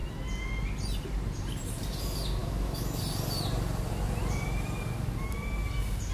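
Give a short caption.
Animal calls.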